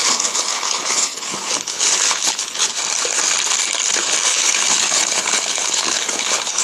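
Crumpled brown packing paper rustling and crinkling continuously as a hand digs through it, with many small crackles.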